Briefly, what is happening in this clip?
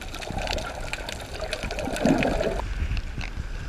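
Muffled water sounds picked up by a camera held underwater: swishing and bubbling with irregular louder surges.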